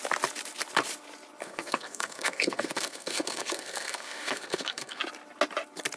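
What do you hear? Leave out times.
Binder packaging being unboxed by hand: plastic wrap crinkling and cardboard rustling, in many short, sharp clicks and rustles.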